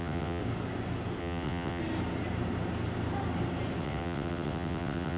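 E257-500 series electric train standing at the platform, just stopped, its running equipment giving a steady low hum.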